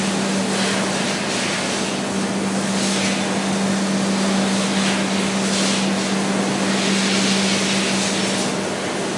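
Foundry casting machinery running: a steady hum with a constant low tone and a broad hiss that swells a few times. The low tone drops out near the end.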